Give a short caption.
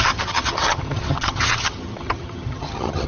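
Handling noise: rustling and scraping with a string of short sharp clicks and knocks, and no clear motor whine.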